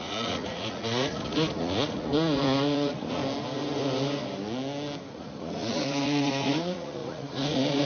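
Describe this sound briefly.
Several motoball dirt bikes revving hard, their engines overlapping and rising and falling in pitch as the riders throttle on and off.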